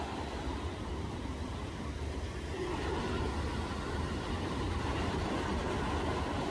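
Steady low rumble of ocean surf and wind, with no distinct animal calls standing out.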